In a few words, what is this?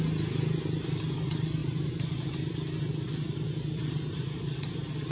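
motor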